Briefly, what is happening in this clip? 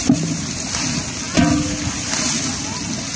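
Sliced onions sizzling as they fry in oil and ghee in a large aluminium pot, stirred with a flat metal spatula that scrapes and clinks against the pot several times.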